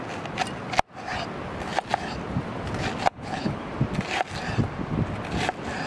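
Irregular close-up clicks, scrapes and rustles of things being handled, broken by two abrupt cuts about a second in and just past three seconds.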